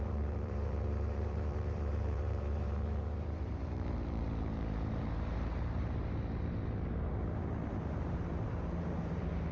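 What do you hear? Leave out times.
Paramotor engine and propeller running steadily under power, with a strong buzzing hum.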